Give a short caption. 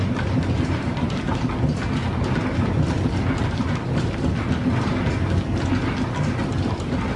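Belt-driven metal shaper running under power feed, its ram stroking back and forth as the tool cuts a metal block, with steady dense clicking and knocking of the machine.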